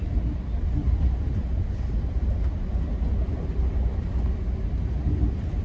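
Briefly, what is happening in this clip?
Steady low rumble of a GO Transit bilevel passenger coach running along the track, heard from inside the coach, with scattered faint clicks from the wheels and rails.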